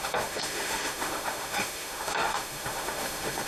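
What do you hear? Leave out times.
Table knife and fork cutting through a roast goose on a ceramic plate: the blade saws, scrapes and clicks against the plate in irregular bursts.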